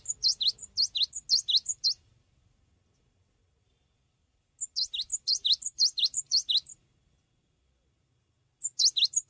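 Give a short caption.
Cinereous tit (gelatik batu) singing.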